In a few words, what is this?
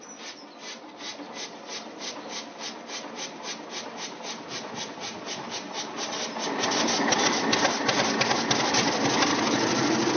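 diesel locomotive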